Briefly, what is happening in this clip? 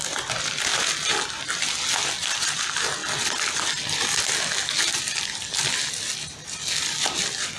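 Plastic packaging (a poly mailer bag, clear plastic bags and bubble wrap) crinkling faintly as hands handle it.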